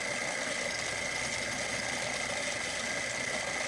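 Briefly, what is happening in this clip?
Milling machine running an end mill that cuts a flat spot into an AR-15 lower receiver: a steady, loud machining noise with a constant high whine.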